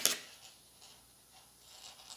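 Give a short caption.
Soft clicks and rustles of handling.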